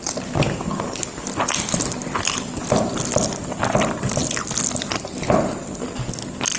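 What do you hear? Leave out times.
Close-miked eating by hand: fingers mixing rice and chicken curry on a plate, with chewing and mouth smacks coming as many short, irregular clicks.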